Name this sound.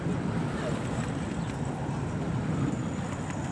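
train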